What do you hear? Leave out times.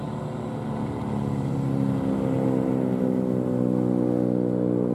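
Heavy diesel truck engines and road traffic on a steep climb.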